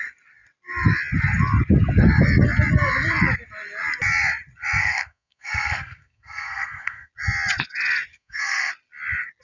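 A crow cawing over and over, short calls about one and a half a second. About half a second in, a louder low noise lasts for about two and a half seconds.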